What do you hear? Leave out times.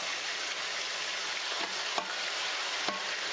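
Marinated pork chops frying in hot oil in a deep pot: a steady sizzling hiss, with a few brief clicks as metal tongs lay another chop in.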